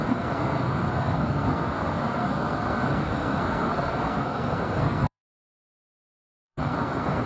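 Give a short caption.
Yezdi Scrambler motorcycle running flat out at about 125 km/h, its engine buried under heavy wind rush on the camera's microphone.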